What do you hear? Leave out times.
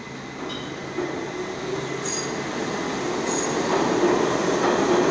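New York City Subway G train cars running on the rails.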